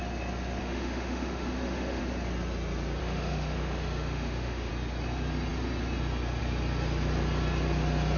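Engine of a Vigorun MTSK1000 remote control flail mower running steadily, just after starting, getting a little louder in the second half.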